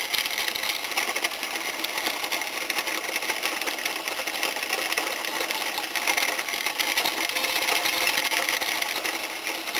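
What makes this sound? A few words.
model drilling rig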